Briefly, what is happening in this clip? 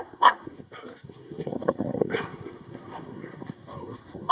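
Yorkshire terrier yapping.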